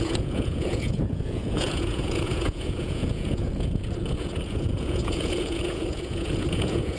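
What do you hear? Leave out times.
Mountain bike ridden fast down a dirt jump trail, heard from a chest-mounted camera: steady wind rush over the microphone and tyres rolling over dirt and gravel, with the bike rattling. Occasional sharp knocks come from hitting bumps and landing jumps.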